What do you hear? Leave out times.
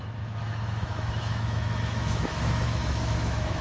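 BNSF diesel freight locomotives passing close by, their engines running with a steady low drone.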